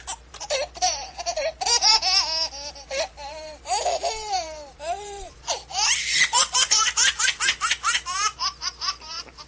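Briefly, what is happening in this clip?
High-pitched laughter, giggling in quick breathy bursts without a break, over a steady low hum.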